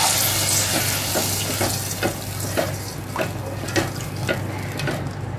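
Water poured into a pot of hot oil and sautéed spices, sizzling and hissing loudly at first and then slowly dying down, with light spatula knocks and scrapes against the pot about every half second.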